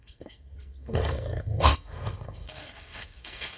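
A dog growls loudly for about a second, starting about a second in. Near the end, thin plastic food-prep gloves crinkle as they are pulled on.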